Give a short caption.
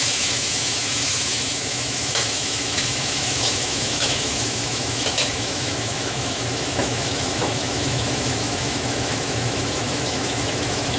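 Onions and red and green chilies frying in oil in a large steel wok, a steady sizzle.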